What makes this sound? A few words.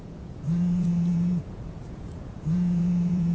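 mobile phone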